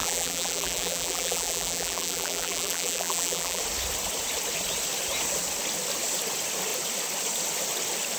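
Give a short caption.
Stream water flowing steadily.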